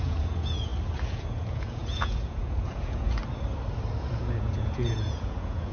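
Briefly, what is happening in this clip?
Steady, high-pitched insect drone.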